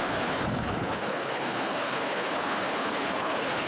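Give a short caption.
Ocean surf from a typhoon swell: waves breaking and washing in as a continuous rushing noise that swells and eases.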